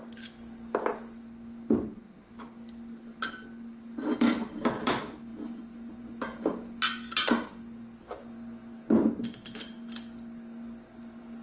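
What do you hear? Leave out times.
Metal soft-plastic bait injection molds being handled and opened.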